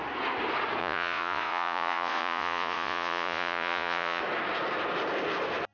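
Loud jet roar from a Blue Angels F/A-18 Hornet flying past, with a whine in it that falls in pitch as the jet goes by. It cuts off suddenly near the end.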